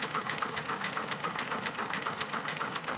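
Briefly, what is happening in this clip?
Roughly 90-year-old WWII-era shuttle loom running steadily while it weaves narrow olive-drab webbing, a loud, fast, even mechanical clatter.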